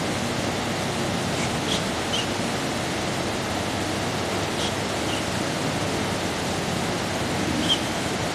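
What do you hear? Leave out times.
Steady, even room noise with a few faint small clicks scattered through it.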